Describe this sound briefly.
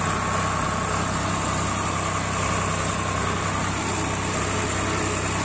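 Farm tractor's diesel engine running steadily as the tractor drives along, heard close up from the driver's seat.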